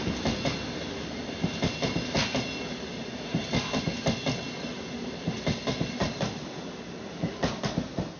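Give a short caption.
Russian Railways train, a TEP70BS diesel locomotive with the ES1P Lastochka electric multiple unit, approaching and passing.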